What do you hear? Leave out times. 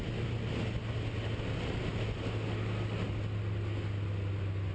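Honda CB750 motorcycle engine running at cruising speed, heard with heavy wind noise on the camera microphone.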